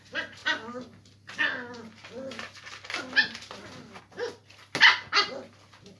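Springer spaniel puppies barking and yipping in play, a string of short high calls with two sharp barks, the loudest, close together about four and a half seconds in.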